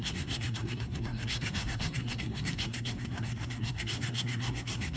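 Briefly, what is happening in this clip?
Metal bottle opener scraping the coating off a paper scratch-off lottery ticket in fast, even strokes.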